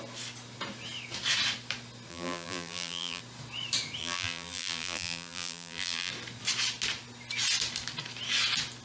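Leopard tortoise walking on ceramic tile: faint, irregular clicks and scrapes of its claws and feet on the tiles, the sharpest about five seconds in, over a steady low hum.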